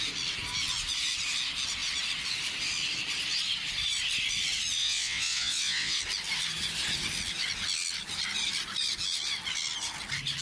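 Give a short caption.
A large flock of black-headed gulls calling all at once: a dense, unbroken chatter of many overlapping high squealing calls as the birds crowd in to be fed bread.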